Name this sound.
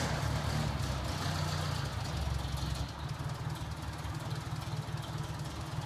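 tractor engine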